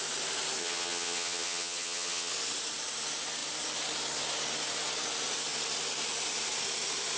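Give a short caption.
Gravity-feed spray gun hissing steadily as it sprays a jet black base coat onto a fiberglass door panel, the hiss swelling and easing slightly from pass to pass.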